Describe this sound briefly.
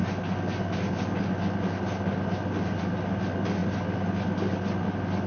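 A steady low hum, with light, irregular taps and scuffs of sneakers landing on a tile floor during jumping exercises.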